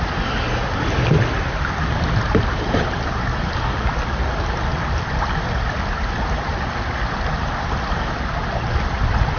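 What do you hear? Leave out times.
Shallow woodland creek flowing over rocks: a faint, steady running-water sound.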